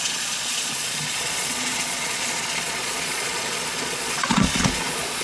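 Tap water pouring steadily from a faucet onto rice in a plastic colander in a stainless steel sink. A few dull knocks come near the end.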